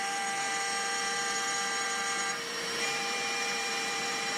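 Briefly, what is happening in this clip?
The 4-pole spindle of a DIY CNC milling machine driving a solid carbide end mill through C45 steel: a steady high whine over the noise of the cut.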